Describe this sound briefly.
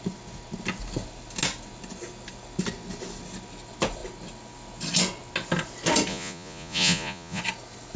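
Irregular clicks and light clatters of small hard objects being handled on a hard work surface.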